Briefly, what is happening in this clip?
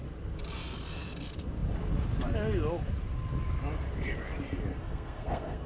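Fishing reels being worked against hooked fish.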